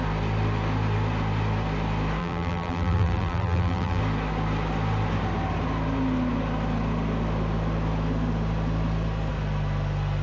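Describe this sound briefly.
Toro 616Z zero-turn mower's engine running steadily while the mower stands still, warming up after its first start of the year.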